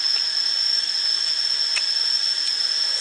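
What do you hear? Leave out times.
Steady, unbroken high-pitched drone of insects in the forest. A few short clicks and taps of chopsticks and a bowl come through it as the food is eaten.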